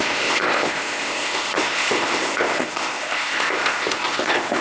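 Automated carton-packing machine running: irregular clicks and clacks of its moving parts over a steady background hum, with a short high-pitched sound about every two seconds.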